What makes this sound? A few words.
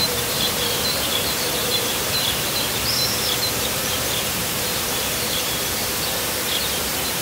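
birds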